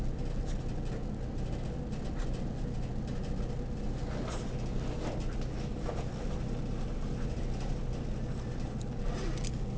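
A steady low hum with a constant hiss, under the light scratching and tapping of a pen writing on paper.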